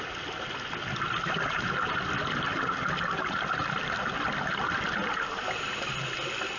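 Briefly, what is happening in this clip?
Scuba diver breathing through a regulator underwater.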